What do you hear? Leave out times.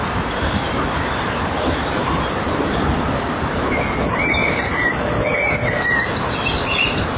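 High-pitched bird calls in two bouts, each a run of short, rapidly pulsing buzzy notes with a few lower chirps, over a steady hiss.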